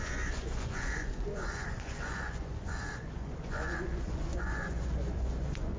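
A crow cawing seven times in quick succession, with the calls stopping about four and a half seconds in.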